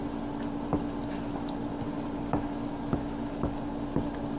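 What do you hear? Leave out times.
Eating sounds.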